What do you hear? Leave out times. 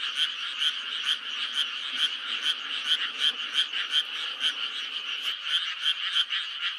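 A dense chorus of many frogs croaking at once, a continuous mass of rapid, overlapping pulsed calls.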